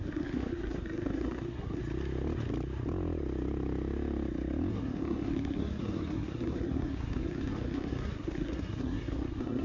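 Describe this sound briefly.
KTM 450 four-stroke single-cylinder dirt bike engine running under steady throttle on a rocky trail, with small rises and dips in revs. Loose rocks clatter and scrape under the tyres.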